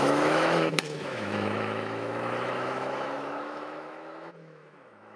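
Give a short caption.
Alfa Romeo MiTo engine and exhaust accelerating.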